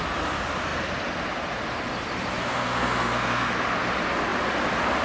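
Road traffic noise: a passing car's tyre and engine noise on the road, growing louder over the last few seconds.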